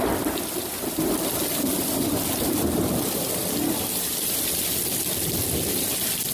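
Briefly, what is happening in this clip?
Thunder.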